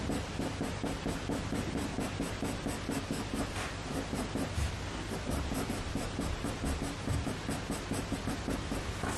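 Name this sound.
coloured pencil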